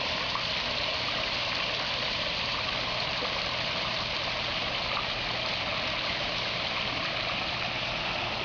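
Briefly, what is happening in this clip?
Running water in a garden pond: a steady, unbroken rush of splashing water.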